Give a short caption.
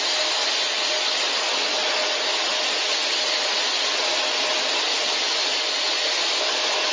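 High-pressure spray jet from a handheld nozzle blasting water or steam against metal surfaces.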